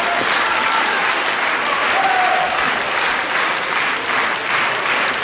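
Large theatre audience applauding steadily at a ballet curtain call, a dense, even clatter of clapping.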